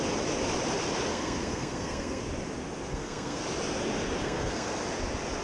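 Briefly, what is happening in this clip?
Sea waves washing against a rocky shore, with wind buffeting the microphone.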